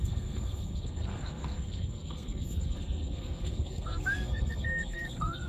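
Steady low rumble of wind buffeting the microphone. About three and a half seconds in, a bird starts a run of short whistled chirps that rise and fall in pitch.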